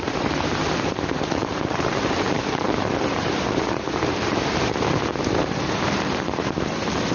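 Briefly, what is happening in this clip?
Heavy rain falling steadily, a dense, even hiss of countless drops with no thunder.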